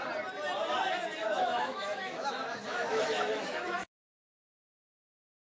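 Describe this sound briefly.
Crowd of spectators chattering, many voices talking over one another at once.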